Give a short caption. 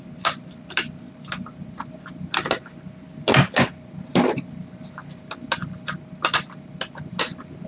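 Hard plastic PSA graded-card cases (slabs) clicking and clacking against each other and the table as they are picked up and flipped through in stacks. The clicks are irregular.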